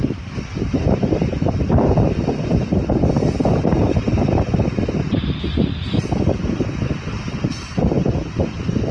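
Union Pacific mixed freight train rolling past at a road crossing, tank cars going by: an uneven low rumble and clatter of wagon wheels on the rails.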